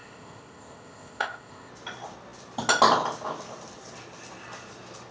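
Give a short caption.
A couple of sharp knocks.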